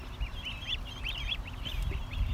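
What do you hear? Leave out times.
A large flock of ducklings and goslings peeping constantly, a dense chatter of short, high chirps.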